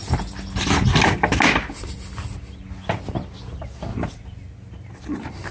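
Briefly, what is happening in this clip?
Scattered knocks and clatter of cedar siding boards being handled and set against a house wall.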